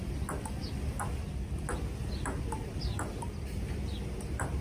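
Table tennis ball hitting the bats and a Butterfly Ultimate outdoor table in a rally. The sharp clicks come about every two-thirds of a second.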